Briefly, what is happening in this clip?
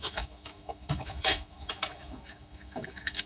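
Irregular small clicks, taps and rattles of a screwdriver and small plastic and metal parts being handled while a steering hub is fitted to an RC buggy, coming in scattered clusters with quiet gaps.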